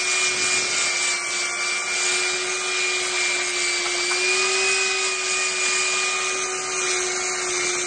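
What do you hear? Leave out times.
Angle grinder running with an abrasive disc against a steel cleaver blade, grinding the rust off. A steady motor whine sits over a grinding hiss.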